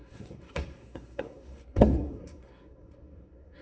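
Handling of a stethoscope and its packaging: a few light clicks, then a single loud thump about two seconds in.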